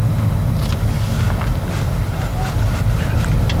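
Steady low rumble of engine and tyre noise inside a Honda Civic's cabin while it drives along a highway at a constant pace.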